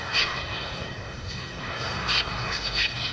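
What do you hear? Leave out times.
Zebra finches calling.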